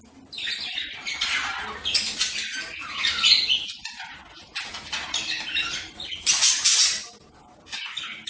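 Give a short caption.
Budgerigars chattering: a dense, unbroken run of warbles, chirps and squawks.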